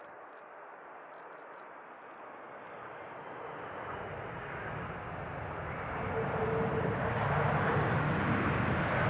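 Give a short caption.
Boeing 747-400D airliner's four jet engines running during the landing rollout.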